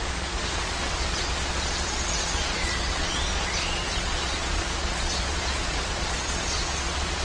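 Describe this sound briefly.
Beef karahi masala frying in a steel karahi: a steady sizzling hiss with small scattered pops.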